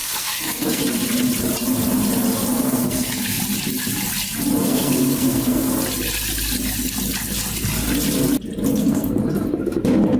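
Tap water running and splashing into a sink as chicken parts are rinsed under it. It breaks off sharply about eight and a half seconds in, runs again briefly, then dies down near the end.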